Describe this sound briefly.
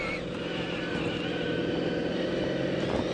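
Radio-controlled rock crawler's electric drive motor and gears whining as it drives.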